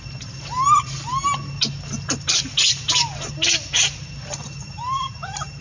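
Baby monkey giving repeated short cries, each rising then falling in pitch. About one and a half seconds in comes a run of seven or so short, harsh noisy bursts, the loudest sounds here, before the cries carry on.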